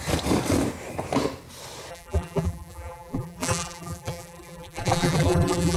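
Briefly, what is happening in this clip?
Cardboard packaging being handled and pulled open: scattered knocks and scrapes with short bursts of rustling.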